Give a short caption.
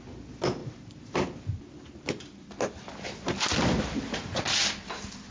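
A scuffle.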